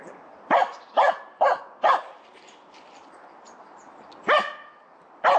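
Finnish Spitz barking at a squirrel up a tree: sharp single barks, four in quick succession about half a second in, another near the middle, and two close together near the end.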